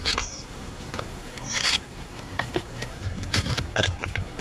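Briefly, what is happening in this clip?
Scattered light clicks and taps.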